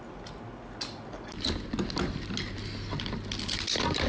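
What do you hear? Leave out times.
Crab shell cracking and crackling as it is handled and broken apart by hand.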